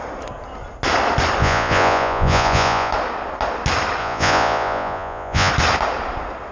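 Rifle fire: about a dozen sharp shots at irregular intervals, several coming in quick succession, each trailing off in a long echo among the trees. There is a short lull a little after halfway.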